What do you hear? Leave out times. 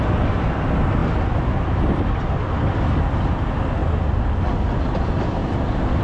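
Steady road and traffic noise from a vehicle driving in city traffic, with heavy low wind rumble on the microphone.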